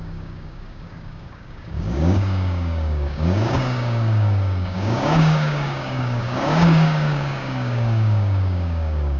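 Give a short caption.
Suzuki Swift Sport ZC33S's 1.4-litre turbocharged four-cylinder through a Max Racing valved cat-back exhaust with the valve closed: idling steadily.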